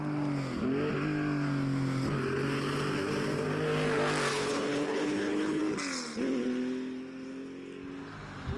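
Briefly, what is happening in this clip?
Porsche 911 race car's air-cooled flat-six engine at full throttle on a hillclimb.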